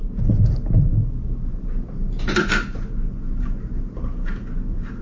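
Light handling sounds of a phone holder being fitted to the top of a ring light: a few soft knocks in the first second, a short sharp scrape or click about halfway through, and scattered small clicks of plastic and metal parts.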